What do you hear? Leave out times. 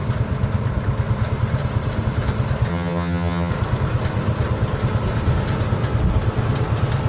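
John Deere 9400 combine harvesting oats: a steady diesel engine and threshing drone that grows gradually louder as the machine draws near.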